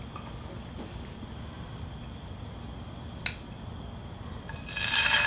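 A hot oiled frying pan, quiet apart from a single sharp click midway, then a thin-sliced pork belly roll wrapped around a blanched angelica-tree shoot is laid in. About four and a half seconds in it starts to sizzle loudly in the oil.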